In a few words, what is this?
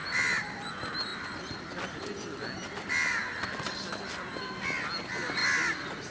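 crow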